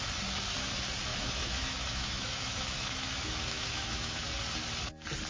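Meat sizzling steadily on a hot round griddle pan, broken by a brief drop-out about five seconds in.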